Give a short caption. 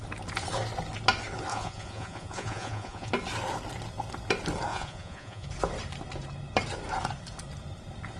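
Wooden spatula stirring and scraping a nonstick pan of squash, string beans and prawns simmering in coconut sauce: soft scrapes and small knocks over a gentle bubbling sizzle, with a steady hum beneath.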